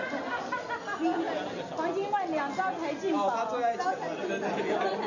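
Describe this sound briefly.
Overlapping chatter of several people talking at once in a large room, steady throughout with no single voice standing out.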